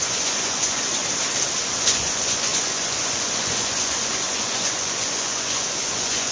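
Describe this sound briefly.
Heavy typhoon rain pouring steadily onto corrugated roofs.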